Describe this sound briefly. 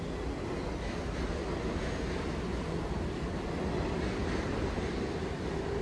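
New York City subway train running through the station: a steady, loud rumble and rattle of wheels on the rails, echoing in the tunnel.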